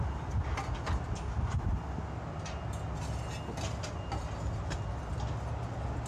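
Clay roof tiles clicking and knocking against each other as they are handled and stacked, a dozen or so sharp clinks at irregular intervals over a steady low rumble.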